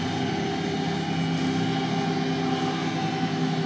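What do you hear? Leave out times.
An off-road 4x4 vehicle's engine running at steady revs, a constant low drone.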